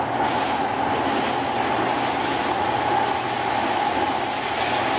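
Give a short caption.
Interior of an SMRT C151 metro train running steadily between stations: continuous rumble and hiss of wheels on rail.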